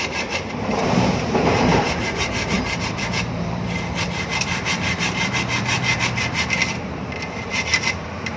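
Hacksaw blade cutting through the plastic fitting on a broom handle, in quick, even back-and-forth strokes. The sawing grows louder for a moment about half a second in.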